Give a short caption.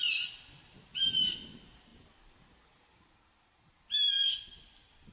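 Blue jay giving harsh, repeated jay calls.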